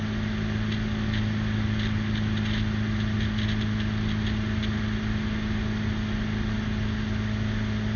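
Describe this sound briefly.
A light biplane's piston engine and propeller droning steadily in level flight, a low even hum with a rush of air over the wing-mounted microphone.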